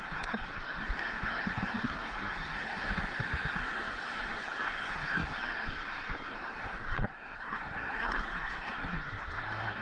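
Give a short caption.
Sea water sloshing and splashing right at the microphone of a camera held at the waterline, with low wind rumble on the mic.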